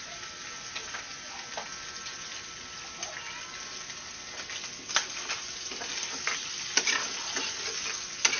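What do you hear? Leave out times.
Pork pieces sizzling in hot oil in a steel wok as they brown and render out their fat, with a steady high hiss.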